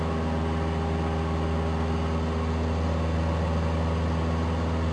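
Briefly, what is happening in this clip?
Single-engine light aircraft's piston engine and propeller droning steadily, heard from inside the cabin.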